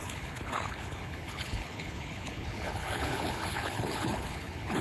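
A dog wading and splashing about in a stream, searching the bottom for a rock, over the steady rush of water and some wind on the microphone.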